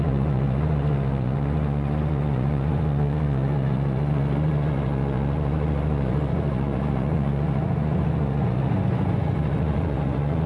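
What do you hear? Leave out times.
1992 Harley-Davidson Heritage Softail Classic's Evolution V-twin engine running steadily on the move, its note shifting slightly a couple of times.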